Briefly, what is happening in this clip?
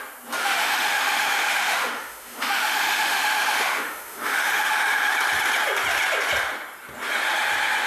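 Scattered clicks and knocks.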